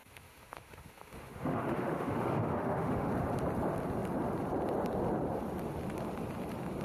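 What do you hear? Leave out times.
Steady rain with scattered drips.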